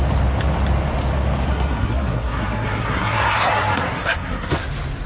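Truck engine running with a low rumble that eases off about three seconds in as the truck slows to a stop, with a brief hiss as it pulls up.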